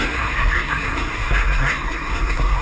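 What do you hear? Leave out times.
Dirt bike engine on the move, its pitch rising and falling as the throttle is rolled on and off.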